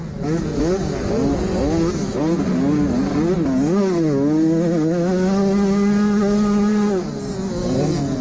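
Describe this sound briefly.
An 85cc two-stroke motocross bike's engine being ridden hard. Its pitch climbs steeply and drops off again and again as the rider accelerates, shifts and rolls off the throttle.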